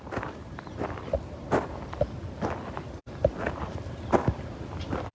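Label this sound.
footsteps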